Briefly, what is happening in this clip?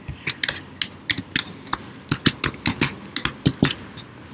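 Computer keyboard being typed on in quick bursts of keystrokes, with short pauses between the runs.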